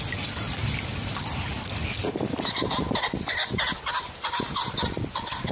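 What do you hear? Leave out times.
Waterfowl calling.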